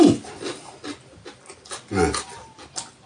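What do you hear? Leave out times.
Raw carrot being bitten and chewed with fresh leaves: irregular loud crunches.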